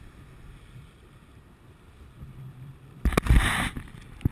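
Jet ski engine dropping back to a low, quiet running with water washing around the hull. About three seconds in, loud knocks and rubbing as the GoPro camera is handled.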